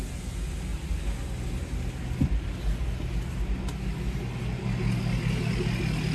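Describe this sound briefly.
Inside a car cabin, the engine hums steadily as the car creeps forward.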